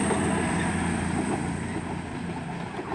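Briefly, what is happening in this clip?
CrossCountry Voyager diesel multiple unit passing along the platform, its underfloor diesel engines running with a steady hum and a thin high whistle.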